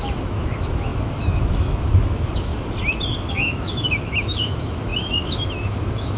Neuküstrinchen, Deutschland - river Oder bank, wind
at the river Oder, german / polish border, wind in trees
(Sony PCM D50, DPA4060)